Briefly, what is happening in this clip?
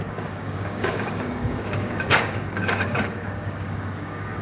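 Hydraulic excavator running steadily, with a wavering hydraulic whine over the engine.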